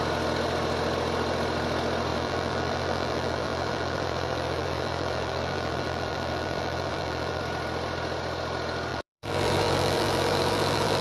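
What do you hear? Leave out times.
Al-Ghazi 480 tractor's three-cylinder diesel engine running steadily under load, driving a PTO rotavator that tills the soil. The engine keeps an even note without labouring.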